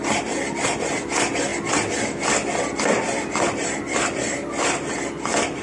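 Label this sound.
knife chopping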